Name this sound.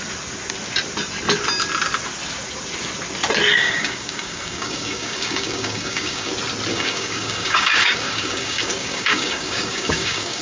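kitchen water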